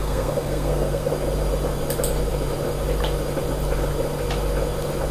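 Steady low hum and hiss of background noise, with a few faint computer mouse clicks in the middle.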